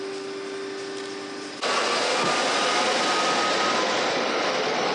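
Car wash machinery: a steady hum heard from inside the car, then, after a sudden cut, a louder steady rushing noise with a faint whistling tone in it.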